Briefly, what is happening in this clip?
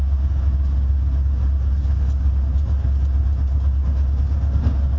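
Two Providence & Worcester diesel-electric locomotives approaching at the head of a long train, engines working hard with a steady deep rumble.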